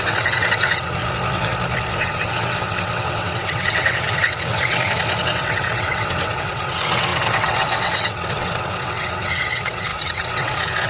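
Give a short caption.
Scroll saw running steadily, its blade stroking rapidly up and down as it cuts a fretwork pattern in thin wood, with the motor's low hum underneath.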